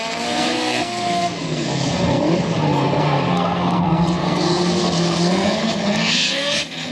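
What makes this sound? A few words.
drift car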